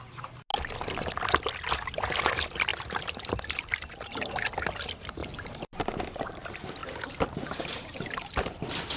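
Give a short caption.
A knife scraping and cutting through bitter gourd as it is hollowed out.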